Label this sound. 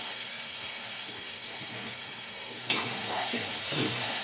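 wok stirring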